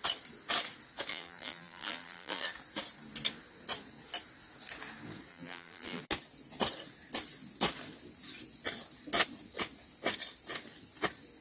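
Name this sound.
hoe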